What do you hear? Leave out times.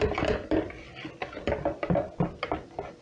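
Wire whisk beating thin pancake batter in a plastic bowl: a quick, uneven run of light clicks and taps as the wires knock the sides of the bowl.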